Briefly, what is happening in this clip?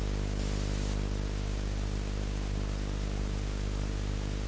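Steady electrical hum and hiss from a camcorder recording with its microphone unplugged.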